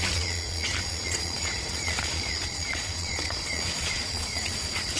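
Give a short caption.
A night-time tropical forest insect chorus: crickets trilling high and steady.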